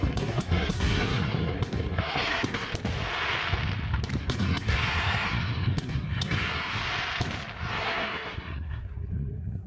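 Daytime aerial fireworks: shells bursting with sharp bangs in quick succession, over spells of dense hissing crackle. The barrage thins out about nine seconds in.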